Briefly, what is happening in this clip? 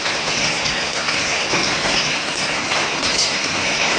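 Steady rain.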